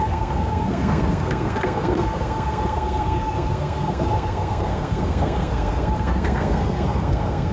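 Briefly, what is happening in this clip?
Escalator running under a rider, a steady low rumble with a faint steady hum, over the wash of a large terminal hall.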